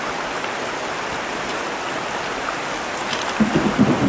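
Steady rush of river water, joined about three and a half seconds in by rapid, uneven hoofbeats of a racking (singlefooting) horse stepping onto a wooden bridge deck.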